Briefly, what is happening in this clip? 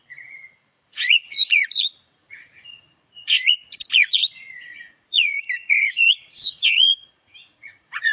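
Black-bellied form of the Oriental magpie-robin (kacer dada hitam) singing on and on.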